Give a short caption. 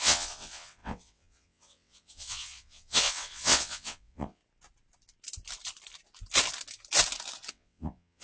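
Foil trading-card packs being torn open and their wrappers crinkled by hand: a run of short, sharp rips and crackles at irregular intervals.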